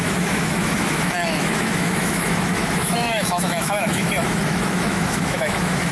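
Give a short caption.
Korail commuter electric train at a station platform, giving a steady, loud hum and rumble.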